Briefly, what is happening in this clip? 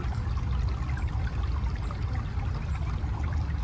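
Steady outdoor background noise: a low rumble with a rushing, trickling hiss over it, unbroken throughout.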